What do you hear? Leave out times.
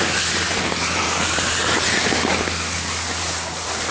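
Snowboard sliding and scraping over hard-packed, icy snow, with wind rushing over the microphone.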